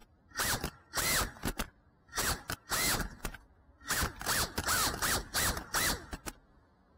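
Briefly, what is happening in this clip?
A 5-inch FPV quadcopter's brushless motors and propellers whine.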